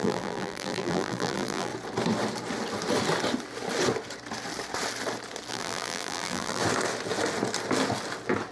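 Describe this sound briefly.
Clear plastic packing wrap crinkling and crackling as a hand rummages through it inside a cardboard box, with the box's flaps rustling.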